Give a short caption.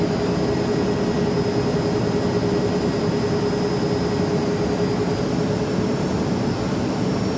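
Learjet cabin in flight: a steady rushing jet-engine drone with a whining tone that rises slowly in pitch.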